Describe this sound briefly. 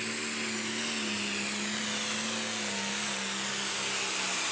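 International Harvester 1066 pulling tractor's turbocharged diesel under full throttle, pulling the sled down the track.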